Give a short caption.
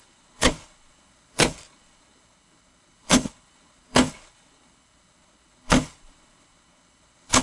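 Body slaps.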